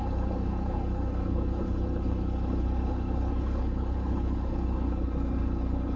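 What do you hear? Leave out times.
ATV engine running as the quad climbs a rocky dirt trail, growing louder as it approaches, with its pitch rising and falling with the throttle.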